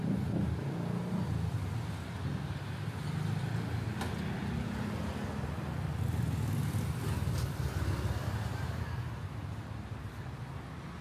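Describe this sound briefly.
Street traffic.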